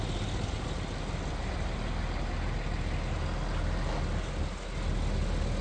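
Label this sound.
truck engine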